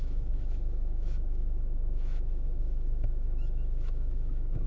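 Car engine idling, a steady low hum heard from inside the closed cabin, with a couple of faint rustles as a passenger settles into the seat.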